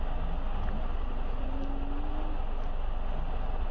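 Land Rover trials vehicle engine running as it drives across wet sand and onto a steep bank: a steady low rumble, with a faint engine note rising briefly around the middle.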